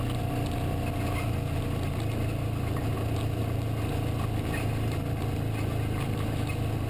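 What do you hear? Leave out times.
Side-by-side UTV engine running steadily under way, a loud, even low drone heard from inside the cab, with occasional short clicks and rattles from driving over the rocky trail.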